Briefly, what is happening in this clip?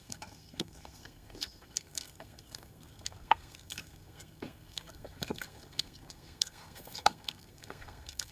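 People chewing rice and chicken close to the microphone: irregular wet smacks and sharp clicks from mouths and spoons.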